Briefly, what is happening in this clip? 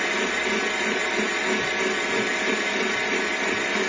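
Electric stand mixer running steadily, its beater whipping pastry cream in a stainless steel bowl toward stiff peaks: a constant motor whir with a steady whine.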